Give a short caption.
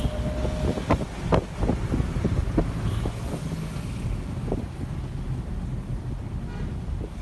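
Engine rumble and road noise inside a moving car in city traffic, with a few sharp knocks.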